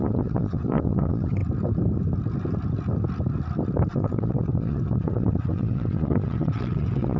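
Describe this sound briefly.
Wind rumbling and buffeting on the microphone of a camera mounted on a moving road bike, with a few brief lulls.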